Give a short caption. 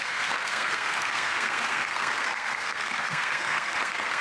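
Large audience applauding, many hands clapping in a dense, steady patter.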